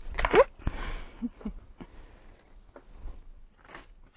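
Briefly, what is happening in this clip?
Small costume-jewelry earrings clinking and rattling together as they are handled and taken out of a bag, with scattered light clicks.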